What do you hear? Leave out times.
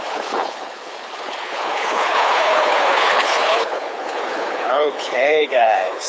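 Strong wind buffeting the microphone over waves breaking on a rocky lakeshore, a loud, continuous rushing with gusts rising and falling.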